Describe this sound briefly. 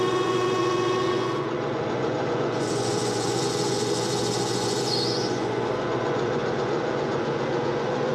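Metal lathe running with a steady motor hum while a carbide insert turns the splines off a hardened steel Chevrolet axle.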